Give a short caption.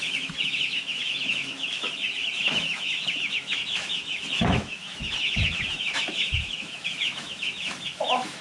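A brooder full of two-week-old meat chicks peeping continuously, many short high chirps overlapping.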